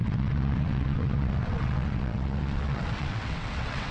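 Jet airliner engine noise: a loud, steady deep rumble with a hiss over it, easing slightly near the end.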